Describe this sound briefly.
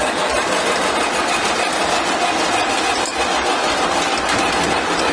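Lionel O27 model trains running on three-rail tinplate track: a steady whirring of the electric motors and rattling of wheels over the rails.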